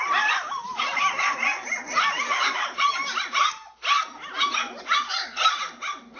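Three-week-old Cane Corso puppies barking and yipping in high, shrill voices, the calls overlapping almost without a break, with a brief pause about three and a half seconds in. The barking is the puppies' early protective instinct.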